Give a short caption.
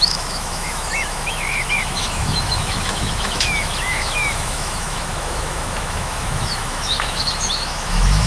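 Small birds chirping and singing in short repeated phrases throughout, over a steady outdoor background.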